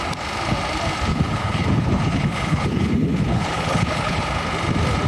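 Wind buffeting the microphone over the steady hum of an engine at idle.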